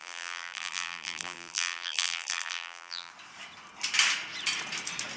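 A golden retriever puppy and two sheepdogs scuffling at a wrought-iron gate: irregular rattles, scrapes and clicks of paws and teeth on the steel bars, with a couple of brief high squeaks.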